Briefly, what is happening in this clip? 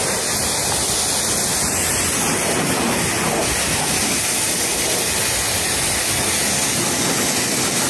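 Compact Kärcher electric pressure washer spraying a high-pressure water jet.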